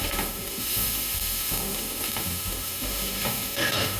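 Chopped onions and garlic sizzling in an enameled cast-iron pot as they are stirred with a silicone spatula, with light scraping clicks. Two sharp knocks come near the end.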